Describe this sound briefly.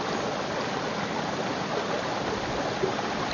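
Small waterfall and stream rushing over rocks.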